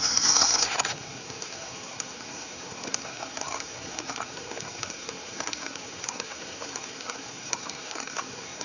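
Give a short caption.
Hand thread-cutting with a two-handled tap wrench on a cast-iron drill press vise: many small irregular clicks and scrapes of metal on metal as the wrench is worked.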